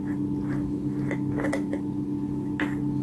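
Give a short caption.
A steady low hum runs under a few light plastic clicks as the screw cap is taken off a plastic water bottle.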